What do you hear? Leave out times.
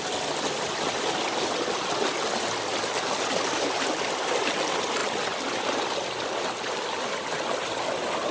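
Stream water flowing steadily, a constant rushing noise.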